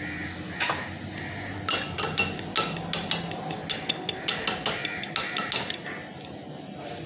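A utensil clinking rapidly against a small glass bowl as a raw egg is beaten, about five sharp, ringing clicks a second. The clicking starts about one and a half seconds in and stops about five and a half seconds in.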